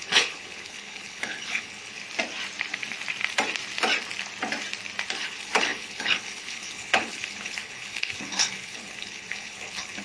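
Chopped onion and garlic sizzling in hot oil in a frying pan, with a steady hiss. A metal spatula scrapes and taps against the pan a dozen or so times at irregular intervals as they are stirred.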